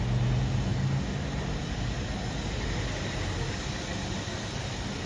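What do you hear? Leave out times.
City street traffic.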